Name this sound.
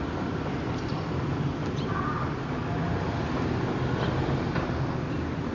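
street ambience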